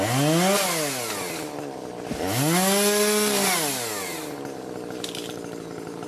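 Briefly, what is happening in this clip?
Chainsaw cutting through a log.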